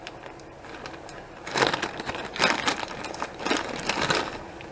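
Clear plastic zip-lock bag crinkling as it is opened and handled: a few light ticks, then bursts of crinkling from about two seconds in that die away near the end.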